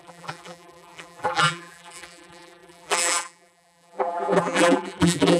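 Metal clinks and clatter of a wrench working the nuts on a steel cap plate bolted over an exhaust header's flange, with the header and tools handled on a wooden bench. Scattered light clicks come first, a louder clatter a little past halfway, and a cluster of heavier knocks and rattles near the end.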